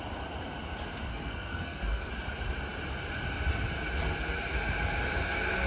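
JR East E233-5000 series electric commuter train pulling away from a platform. It gives a steady electric whine over a low rumble, both growing louder as it gathers speed past the listener.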